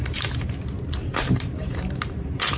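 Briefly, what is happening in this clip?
Trading card pack wrapper being torn open and crinkled by hand.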